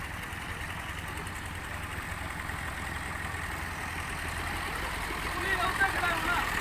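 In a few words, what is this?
tractor engine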